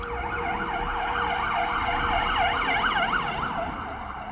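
Emergency vehicle siren in a fast rising-and-falling yelp, about three sweeps a second, growing louder and then fading as the vehicle passes and moves away.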